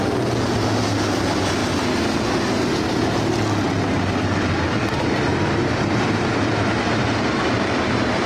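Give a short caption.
A field of about 25 dirt-track race cars running together in a pack, making a loud, continuous engine drone.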